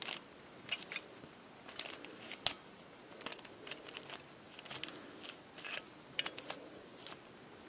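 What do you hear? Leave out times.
A plastic 3x3x1 floppy cube being turned by hand: irregular clicks and clacks as its layers flip over.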